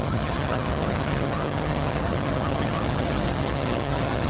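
Steady rush of surf breaking on a beach, with a low, uneven wind rumble on the microphone.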